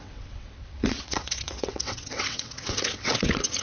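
Clear plastic wrap around a small cardboard package crinkling as hands handle it, a string of small crackles and rustles starting about a second in.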